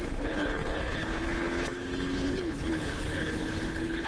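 Sport motorcycle engine accelerating hard, its pitch climbing steadily and dropping at two upshifts, just after the start and about two and a half seconds in. A sharp click near two seconds in, and the engine sound cuts off abruptly shortly before the end.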